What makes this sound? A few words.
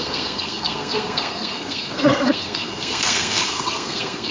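insect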